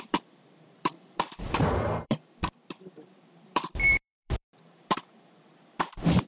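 Beach paddles striking a small ball in a fast rally: a sharp crack about every two seconds, with lighter clicks between and short shouts from the players. A brief high beep sounds about three and a half seconds in.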